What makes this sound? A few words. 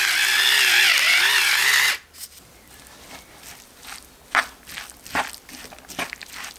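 spice grinder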